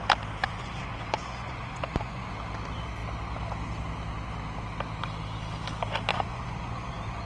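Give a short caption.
A steady low hum with scattered sharp clicks from handling a baitcasting rod and reel.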